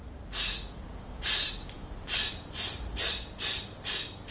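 A man hissing 'sss' through his teeth in short, sharp hisses as a diaphragm breathing drill for singing. There are two hisses about a second apart, then six quicker ones at twice the pace, in time with a steady beat.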